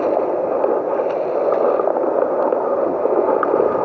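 Steady low rushing background noise with a few faint small clicks.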